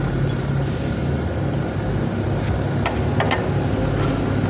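Steady low mechanical hum with a few light metallic clicks about three seconds in, as a metal running-board mounting bracket is handled against the car's sill.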